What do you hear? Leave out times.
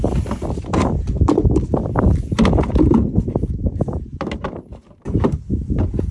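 A folding cutting-board drain basket of hard plastic and collapsible silicone being handled and popped open on a pickup's textured tailgate.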